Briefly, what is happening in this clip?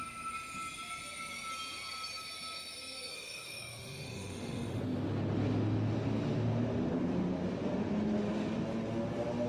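A passenger train rolling past close by along a station platform, its wheels and coaches making a steady rolling rumble.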